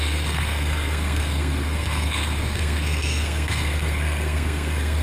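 Two faint sharp hits of a volleyball being played during a rally, about two and three and a half seconds in, over a steady low hum.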